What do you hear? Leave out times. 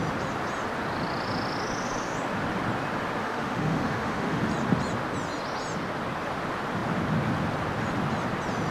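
Steady rush of flowing creek water, shifting in tone a couple of times.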